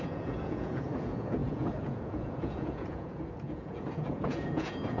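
Talyllyn Railway narrow-gauge carriage running along the track: a steady rumble with the clicks of wheels over rail joints, and a brief high tone near the end.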